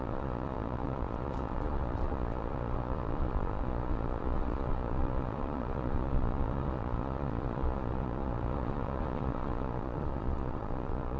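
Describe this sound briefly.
Steady road and engine noise of a car being driven, heard from inside the cabin through a dashcam's built-in microphone: an even, mostly low-pitched noise.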